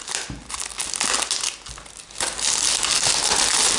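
Plastic shrink wrap crinkling and crackling as it is peeled off a DVD slipcase, in two spells with a quieter moment around the middle.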